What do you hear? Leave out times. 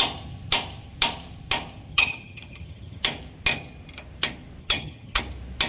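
Hammer blows on a steel drift held against a truck's wheel-hub nut, metal on metal.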